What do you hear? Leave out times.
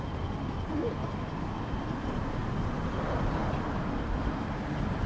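Busy city street ambience.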